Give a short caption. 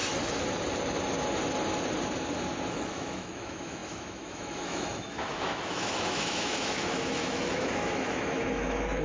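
Milan Metro Line 2 train running along the track, heard from on board.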